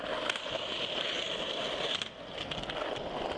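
Skateboard wheels rolling over pavement, a steady rolling noise with scattered clicks and knocks from the board.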